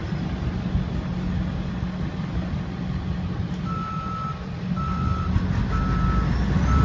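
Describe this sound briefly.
Cat 924G wheel loader's diesel engine running and revving up and down as the machine drives and manoeuvres.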